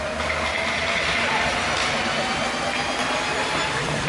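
Hockey skate blades scraping and gliding on rink ice, a steady hiss in an echoing hall.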